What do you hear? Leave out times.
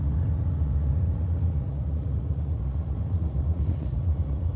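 Heavy truck's engine and road noise heard from inside the cab while driving: a steady low rumble.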